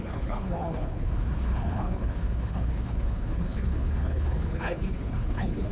敦親公園, Da'an Dist. - Hot weather
Group of elderly people in the park, Hot weather
Da’an District, Taipei City, Taiwan